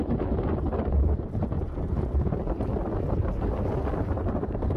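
Car driving over snowy ground: a loud, steady rumble of engine and tyre noise with wind buffeting the microphone.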